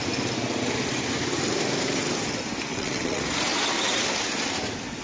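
Street traffic of small motorcycle engines from passing motorcycle tricycles and motorbikes, running steadily, with one vehicle passing close and louder about four seconds in.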